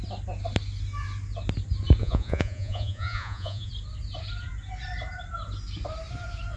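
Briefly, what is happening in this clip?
Aseel chickens clucking in low calls while small chicks peep rapidly throughout, with a few sharp knocks.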